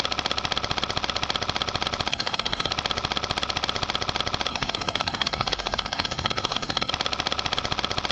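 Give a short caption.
Film projector running: the steady, rapid mechanical clatter of its film-advance mechanism, even and unchanging throughout.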